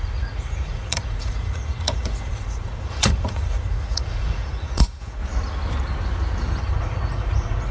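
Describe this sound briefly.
Aluminum yoke clip of a dog cart handled and snapped onto the metal yoke bar.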